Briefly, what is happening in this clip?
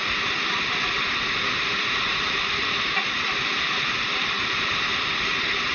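Waterfall pouring down right beside the microphone: a steady, even rush of falling water, mostly high in pitch.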